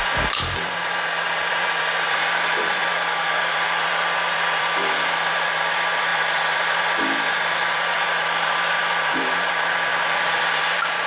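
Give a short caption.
Heat gun's blower running steadily.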